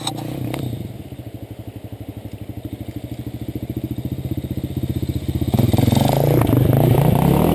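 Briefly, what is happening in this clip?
A few clicks and knocks.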